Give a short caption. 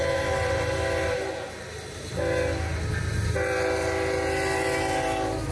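Horn of an Iowa Interstate GE ES44AC diesel locomotive sounding three loud blasts, long, short and long, as the train approaches the grade crossing.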